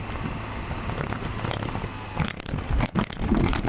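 Suzuki Avenis 125 scooter's single-cylinder engine running on the move, with road and wind noise on the handlebar-mounted phone's microphone. From about two seconds in, a run of sharp clicks and knocks sounds over the rumble.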